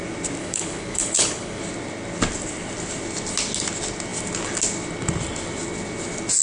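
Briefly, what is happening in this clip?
Clear plastic shrink wrap being slit and peeled off a small cardboard watch box: scattered light clicks and crinkles.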